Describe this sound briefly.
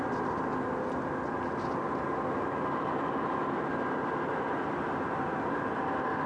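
Approaching freight train led by GE diesel locomotives: a steady engine drone that grows gradually louder.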